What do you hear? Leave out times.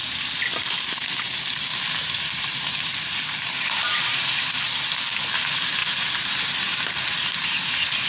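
Curry paste and frog meat sizzling in a metal wok over a wood fire.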